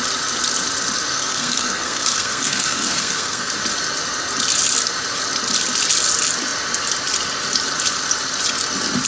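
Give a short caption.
Kitchen sink faucet running steadily, the stream splashing over a cloth and hands being washed under it.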